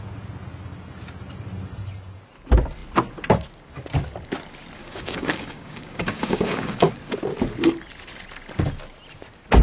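Foley of someone moving about inside a vehicle: a string of knocks, clicks and rustles as gear is handled, ending with the vehicle's door slammed shut, the loudest thump, just before the end. The first two seconds hold only a faint steady outdoor hum.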